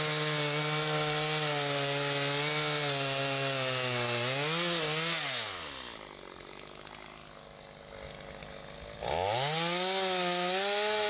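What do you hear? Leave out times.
Two-stroke chainsaw idling.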